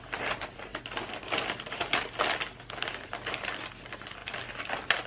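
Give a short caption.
Close-up crunching and chewing of honey butter potato chips, in dense irregular crackles.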